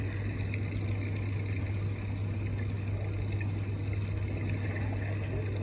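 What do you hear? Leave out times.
Steady low hum under a faint watery hiss with a few soft scattered ticks: the underwater soundtrack of dive footage playing back through a tablet's speaker.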